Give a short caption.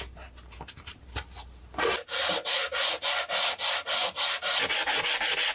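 Sandpaper rubbed by hand over a sheet-metal lighter part.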